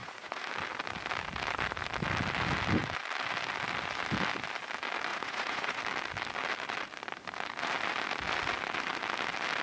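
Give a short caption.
Heavy rain falling steadily, with many individual drops heard striking sharply through it.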